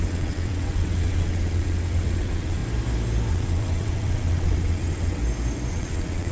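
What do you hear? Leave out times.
Steady low outdoor rumble of city background noise, uneven at the bottom end, with a thin steady high-pitched tone throughout.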